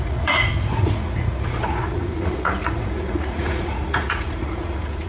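A metal spoon clinking lightly against a ceramic bowl a few times while stirring cocoa powder into hot water. The first clink, about half a second in, is the loudest.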